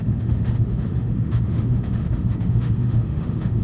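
Wooden pencil writing on lined notebook paper: quiet, irregular scratchy strokes as the letters are formed, over a low steady hum.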